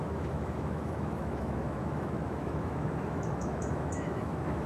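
Steady low engine drone of a small general cargo ship passing close by on the river. About three and a half seconds in come a few short, high chirps.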